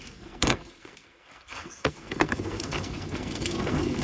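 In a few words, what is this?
toy car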